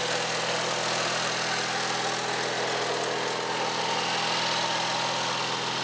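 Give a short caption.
Lawn tractor's 18 hp Briggs & Stratton twin-cylinder engine running steadily at a constant speed.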